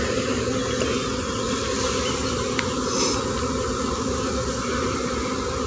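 A freshly caught honeybee swarm buzzing around and on its hive box: the steady, unbroken hum of many bees at once.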